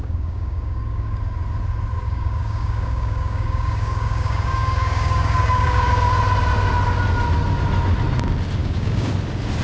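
CN freight train passing close by: a diesel locomotive and double-stacked container cars with a heavy low rumble that grows louder. A long, steady high tone rides over the rumble and stops about eight and a half seconds in.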